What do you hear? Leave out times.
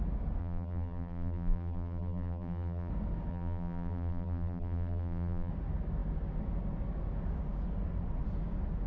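Scania R500 truck driving at a steady speed: an even, low engine drone mixed with tyre and road noise, unchanging throughout.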